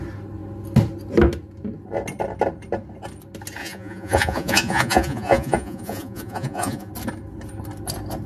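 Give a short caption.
A spanner clinking on a basin mixer tap's fixing nut and braided steel flexible connectors as the nut is tightened. Irregular metal clicks and rattles.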